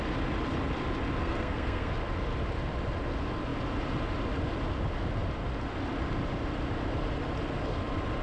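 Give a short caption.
Steady rush and rumble of a vehicle travelling at a constant speed, with wind on the microphone.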